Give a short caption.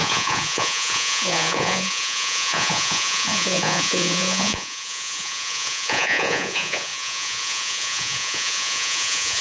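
Diced onions and tomatoes sizzling in hot oil in an aluminium pot, with a steady hiss. A slotted metal spoon stirs and scrapes against the pot, clicking many times.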